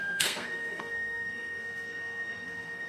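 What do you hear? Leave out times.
Canon imageCLASS MF642Cdw colour laser all-in-one scanning: two clicks as it starts.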